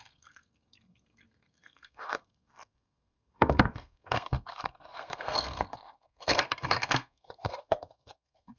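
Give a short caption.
Metal insert of a Zippo lighter scrubbed by hand with an abrasive, in two long stretches of fast back-and-forth rubbing strokes. Between them come scattered clicks and taps of handling.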